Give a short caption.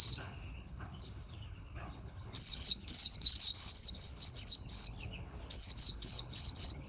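Caged white-eye singing.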